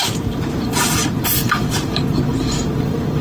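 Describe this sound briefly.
Close-miked eating of soup dumplings: wet chewing and mouth smacks, with scattered short sharp clicks.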